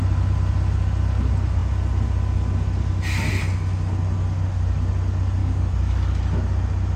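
Low, steady rumble of Brill interurban car No. 120 and a Whitcomb diesel locomotive rolling slowly together on track, with a short hiss of air about three seconds in.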